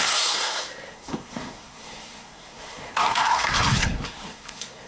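Cordless power screwdriver running as it drives a screw into a small transformer, stopping about half a second in. A few faint clicks follow, then a louder clattering knock and rustle of handling plastic and metal parts about three seconds in.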